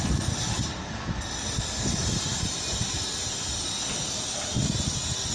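Telcoma-motor-driven telescopic sliding gate opening, its leaves rolling along the ground rail with an irregular rumble and clatter of wheels on the track.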